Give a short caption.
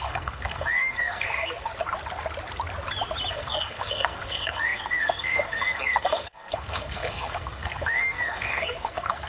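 A shallow stream running and trickling over stones, with small birds chirping in short, quick calls.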